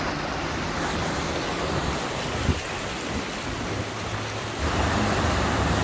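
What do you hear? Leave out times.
Flash-flood water rushing: a muddy waterfall pouring off a cliff and a brown torrent churning over boulders, a steady rush of water.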